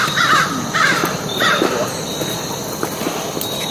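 A bird giving four short calls in quick succession in the first two seconds, then falling quiet.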